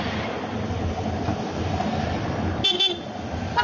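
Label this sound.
motorcycle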